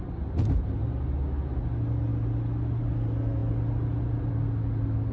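Low rumble inside a car's cabin, with a short knock just before half a second in, after which a steady low hum sets in and holds.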